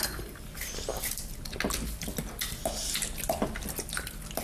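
Close-miked mouth sounds while tasting a sour drink: scattered soft lip smacks, tongue clicks and swallows, with a sharp click right at the start.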